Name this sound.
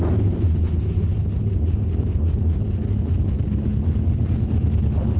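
car engine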